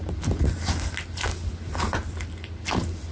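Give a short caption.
Sticky slime being pressed and pulled by hand, giving faint, scattered little sticky pops and clicks. The slime is still somewhat sticky.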